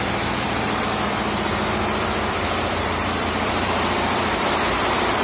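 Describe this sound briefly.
A 68-head multi-needle industrial embroidery machine running, all its heads stitching at once in a loud, steady mechanical din with a low hum underneath.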